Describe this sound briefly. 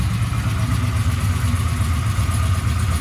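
Carbureted-free, Holley Terminator X fuel-injected LT1 383 small-block V8 idling steadily at about 1000 rpm through open headers, shortly after a cold start with the coolant still cold.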